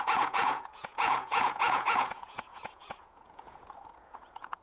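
Footsteps crunching through snow, about three steps a second, stop after two seconds or so. They give way to softer scuffs and small clicks.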